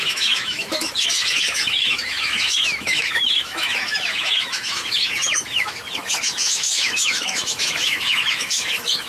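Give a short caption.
Many small birds chirping at once, a dense, continuous chatter of quick high chirps.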